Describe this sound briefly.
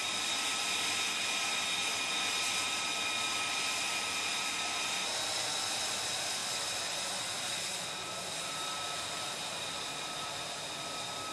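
F-35B Lightning II's Pratt & Whitney F135 turbofan running on deck.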